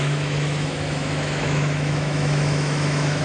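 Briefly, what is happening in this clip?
Turbocharged diesel farm tractor engine under full throttle while pulling a weight-transfer sled.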